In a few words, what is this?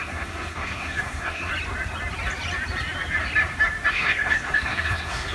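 birds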